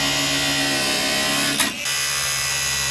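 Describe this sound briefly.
Corded angle grinder with a thin cutting disc running and cutting through a polyester wall panel: a steady motor whine over grinding noise.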